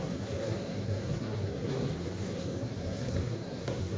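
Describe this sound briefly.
Electric radio-controlled short-course trucks racing on an indoor carpet track: a steady hum of small motors and tyres, with a faint wavering whine.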